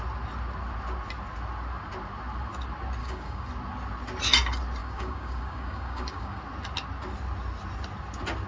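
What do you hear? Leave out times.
Small hard-plastic tape dispenser being handled: scattered sharp clicks and knocks as it is opened, fitted with a roll of washi tape and knocked on the table, over a steady low hum.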